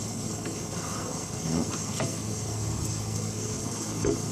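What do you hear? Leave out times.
Crickets chirping in a steady, evenly pulsing high chorus, with a few short knocks.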